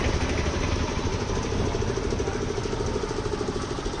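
An engine idling steadily, with a fast, even beat.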